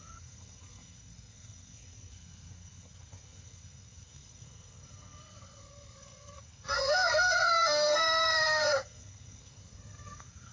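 A rooster crows once, a single crow about two seconds long, with soft clucking calls from the flock before and after.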